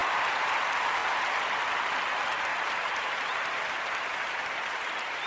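Crowd applause, an even, dense clapping that slowly fades.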